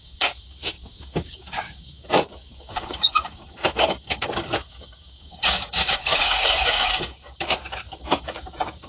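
Scattered light metallic clinks and knocks as the pins holding a Snapper 360z zero-turn mower's deck are worked loose. About five seconds in comes a louder rattle lasting about a second and a half, as the overhead hoist chain is handled.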